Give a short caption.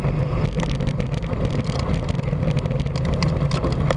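Steady wind rush buffeting a bike-mounted camera's microphone while the road bike rolls along at speed, with the tyres humming on the rough road surface and small ticks from the road.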